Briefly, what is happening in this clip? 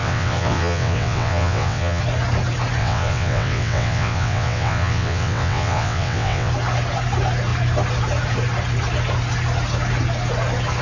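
Aquarium filter running: steady trickling water with a low hum underneath.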